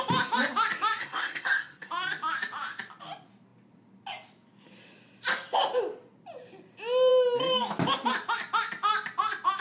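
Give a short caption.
Baby laughing hysterically: two long fits of rapid, high-pitched laughter.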